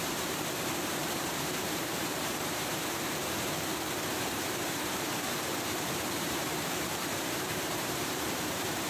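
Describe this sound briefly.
A small waterfall cascading over stepped rock ledges into a shallow creek, giving a steady, even rush of water.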